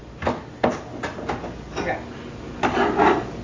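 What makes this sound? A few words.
knife chopping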